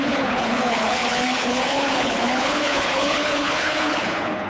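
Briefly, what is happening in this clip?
Two dirt-track midget race cars running at full throttle side by side, a loud continuous engine sound whose pitch keeps rising and falling as the drivers lift and get back on the throttle through the turns.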